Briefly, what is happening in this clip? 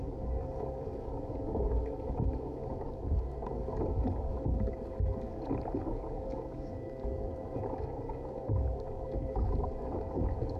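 Water sloshing and slapping against a fishing kayak's hull, muffled, with scattered knocks and thumps on the kayak.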